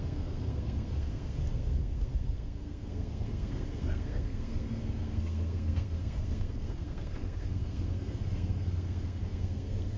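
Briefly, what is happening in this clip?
Long-distance coach bus driving along the highway, heard from inside the cabin: a loud, steady low drone of engine and road noise.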